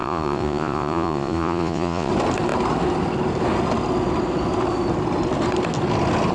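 Ducati DesertX motorcycle's V-twin engine running at steady revs while riding a dirt trail, with a few scattered small clicks.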